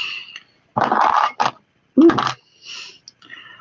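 Jewellery being handled on a table in short bursts of rustling and light knocking, with a brief murmured vocal sound a little over two seconds in.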